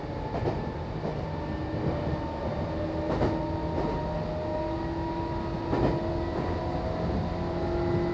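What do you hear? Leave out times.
Meitetsu Bisai Line electric train heard from inside the car.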